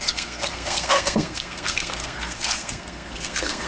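Blue painter's tape being peeled off a wooden box, giving a run of light, irregular crackles and ticks with a couple of brief squeaks a little over half a second in.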